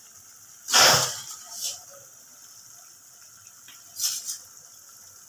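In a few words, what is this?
spatula and pan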